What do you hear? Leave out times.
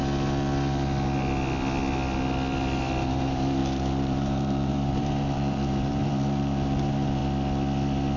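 Outboard motor driving an inflatable boat at speed.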